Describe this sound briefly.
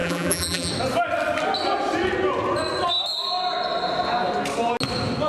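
Basketball game in an echoing gym: the ball bouncing on the court, with players' voices calling out throughout.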